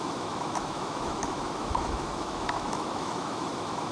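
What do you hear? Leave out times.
A stream of water running with a steady rush.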